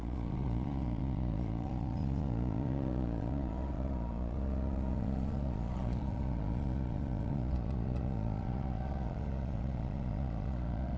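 Kobelco SK17SR mini excavator's diesel engine running steadily under working load while the boom and bucket dig, heard from the operator's seat.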